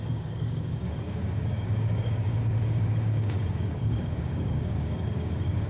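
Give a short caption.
Scania K340EB coach running at road speed, heard from inside the passenger cabin.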